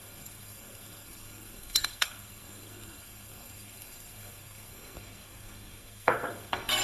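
Sliced onions frying in oil in a non-stick pan, a faint steady sizzle, as flour is spooned over them. A metal spoon clicks twice on the pan about one and a half seconds in, and a few louder knocks and clinks of utensils come near the end.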